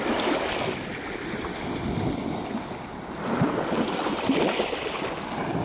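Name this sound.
sea waves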